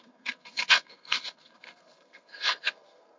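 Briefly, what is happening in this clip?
Scissors cutting lengthwise through a paper strip: irregular crisp snips and paper rustles, in short separate bursts.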